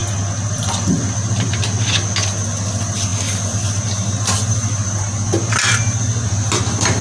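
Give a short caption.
Chicken broth boiling in an aluminium pot on a gas stove: faint bubbling and light ticks over a steady low hum.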